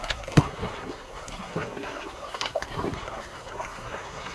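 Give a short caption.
Paddling a small boat on a creek: irregular paddle strokes and water splashing.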